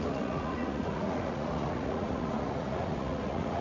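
Schindler 3300 machine-room-less traction elevator car in motion, a steady low rumble inside the cab.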